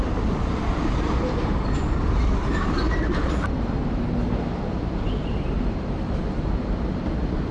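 City street ambience: a steady rumble of road traffic, with a sharp click about three and a half seconds in.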